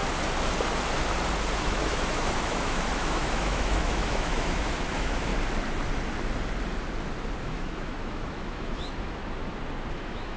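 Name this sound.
river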